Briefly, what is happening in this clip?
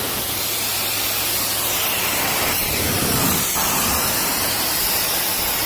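Carpet-cleaning extraction wand working carpet.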